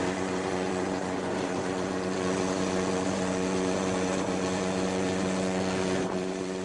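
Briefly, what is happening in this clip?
Small engine of a GoCar open three-wheeler running at a steady pace, with road and wind noise.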